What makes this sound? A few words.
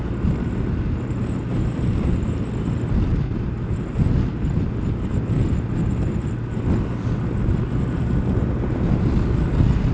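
motorcycle engine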